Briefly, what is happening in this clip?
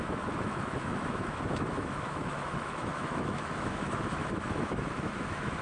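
Wind buffeting the camera microphone: a loud, gusty rushing rumble.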